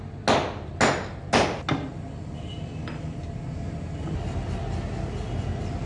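Three sharp hammer strikes on metal about half a second apart, each ringing briefly, followed by a steady low hum.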